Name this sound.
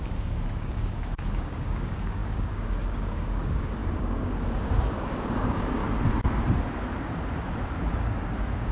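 wind noise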